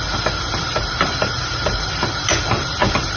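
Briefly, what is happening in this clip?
Metal spoon clicking and scraping against a metal pot while stirring cooked brown lentils, kept on the heat until they soak up all their water.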